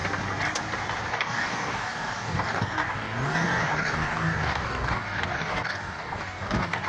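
Four-wheel-drive truck engine pulling in four-wheel low through mud. The revs rise about two and a half seconds in and drop back about two seconds later, with mud and water spattering and ticking against the body.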